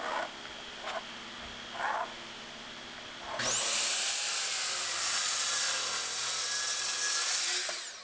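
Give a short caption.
A few light taps and scrapes as a board outline is marked.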